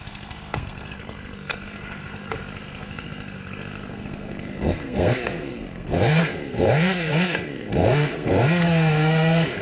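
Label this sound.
felling wedge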